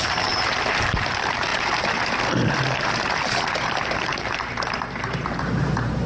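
Audience applauding after an answer, with a short whistle about half a second in; the clapping thins out over the last couple of seconds.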